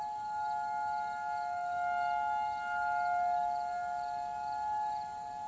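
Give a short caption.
Several distant Federal Signal tornado warning sirens sounding together in a steady alert tone, their loudness swelling and fading over and over.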